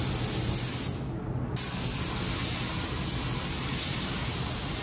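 Gravity-feed compressed-air paint spray gun hissing steadily as it sprays paint onto a car's hood. The hiss cuts out for about half a second about a second in, as the trigger is let off, then resumes. A steady low hum runs underneath.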